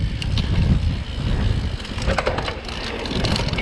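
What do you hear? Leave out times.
Mountain bike ridden hard over a dirt trail: wind buffeting the microphone, with tyre noise and frequent short clicks and rattles from the bike.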